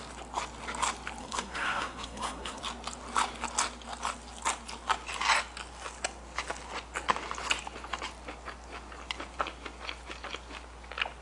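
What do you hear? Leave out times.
Close-miked crunching, biting and chewing of crispy Nashville-style fried chicken tenders and crinkle-cut fries, many sharp crunches throughout, over a faint steady low hum.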